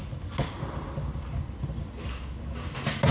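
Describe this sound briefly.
Sharp clicks and clacks of a hair clipper blade set and its small coil spring being handled and fitted with a metal pick on a wooden tabletop.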